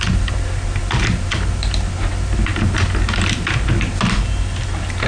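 Typing on a computer keyboard: irregular keystroke clicks, one a little louder about three and a half seconds in, over a low steady hum.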